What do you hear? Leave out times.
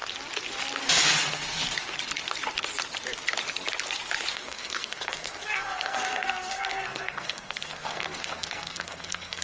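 Small pigs rooting in the dirt close to the fence.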